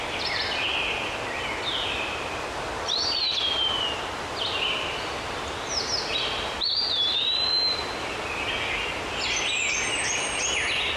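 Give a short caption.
Wild songbirds calling, probably laid over the picture as forest ambience.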